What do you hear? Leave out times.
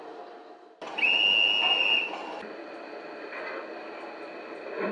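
Model freight wagons rolling steadily along the track.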